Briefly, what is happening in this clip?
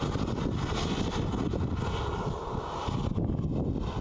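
Large radio-controlled model of a Mi-24 Hind helicopter flying past, its rotor and engine noise running steadily, mixed with wind buffeting on the microphone.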